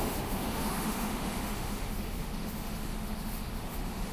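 Steady road traffic noise from cars and buses on the street, louder in the first second and a half as a vehicle goes by.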